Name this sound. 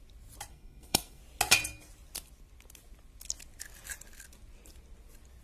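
egg cracking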